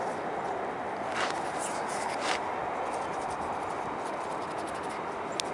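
Small plastic vehicle speed sensors handled and rubbed against each other as lube is worked onto the new one, giving a few short clicks and scrapes over a steady background rush.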